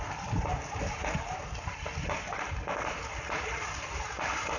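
Fireworks crackling overhead: a continuous sizzling crackle broken by sharp, irregular pops, several a second.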